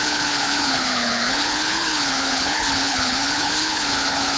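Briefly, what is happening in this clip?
FPV racing quadcopter's brushless motors and propellers whining loudly, heard from the onboard camera.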